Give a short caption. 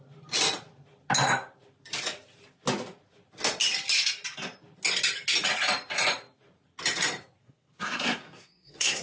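Clean dishes being unloaded from a dishwasher and put away: plates and glasses clinking and clattering as they are lifted from the racks and stacked in the cupboard, in quick irregular knocks.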